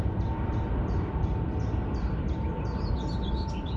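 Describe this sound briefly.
Jet aircraft engines rumbling steadily and slowly fading, with a faint steady hum.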